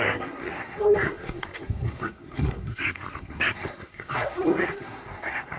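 An agitated, aggressive dog on a lead making short whining sounds, one about a second in and another at about four and a half seconds, among scuffling and clicking noises.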